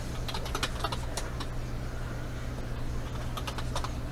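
Light, irregular clicks and taps of football trading cards being flipped and slid through a stack by hand, in two short flurries, over a steady low hum.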